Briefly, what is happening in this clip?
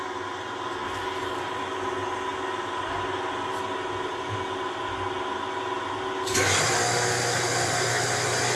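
Hollymatic 3000 mixer grinder running empty: its electric motors and gear drive give a steady mechanical hum with several held tones.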